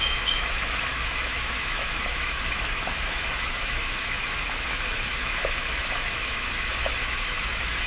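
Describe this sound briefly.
Chicken wings frying in fresh cooking oil: a steady sizzle with a few faint pops.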